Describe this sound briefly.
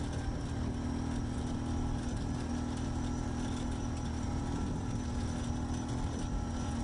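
Small vehicle engine running steadily while driving.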